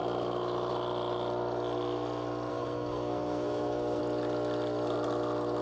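KitchenAid KES6404 semi-automatic espresso machine's pump running with a steady, even hum, pushing water through the portafilter as a single shot of espresso pours.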